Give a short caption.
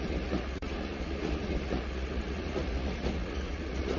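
HO scale model passenger train rolling past, its wheels clicking over the rail joints over a steady rushing noise.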